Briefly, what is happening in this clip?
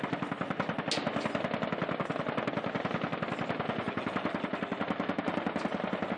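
One long, unbroken burst of rapid machine-gun fire from helicopter-mounted guns during a live-fire demonstration pass, a fast steady rattle with no pause.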